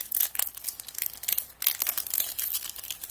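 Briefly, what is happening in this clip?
Foil wrapper of a Bowman Chrome baseball card pack crinkling and tearing as it is worked open by hand, in irregular bursts of crackle.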